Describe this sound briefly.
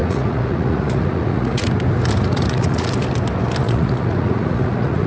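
Steady low drone of a moving car heard from inside the cabin: engine and road noise.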